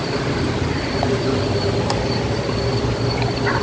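Insects trilling steadily at one high pitch, over a low rumble of wind on the microphone, with a couple of faint clicks.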